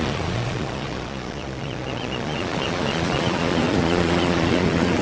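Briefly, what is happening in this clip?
Waves washing on a shore.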